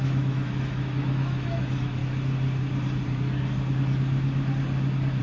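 A loud, steady mechanical drone held at one constant pitch that cuts off suddenly near the end.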